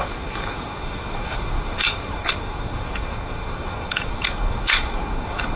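Crickets chirring steadily in a high, even band. A few sharp clicks from the 9mm Hi-Point C9 pistol being handled before firing fall over it, the loudest about four and a half seconds in.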